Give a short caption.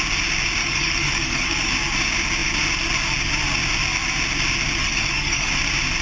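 Motorcycle cruising at steady highway speed: a constant loud rush of wind noise with the engine's drone underneath.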